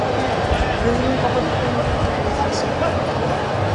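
Crowd chatter: many people talking at once in a steady, even hubbub, over a low rumble.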